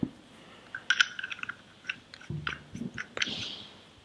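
Light clicks and handling noises as a small stainless-steel vaping atomizer is worked by hand, with a short low hum and a breath near the end.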